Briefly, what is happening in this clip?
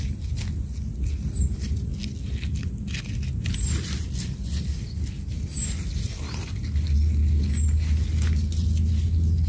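Ground cherry plants' leaves and stems rustling as a hand reaches in to pick the husked fruits.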